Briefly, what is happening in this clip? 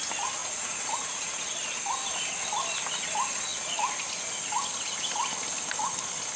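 Steady high-pitched drone of insects.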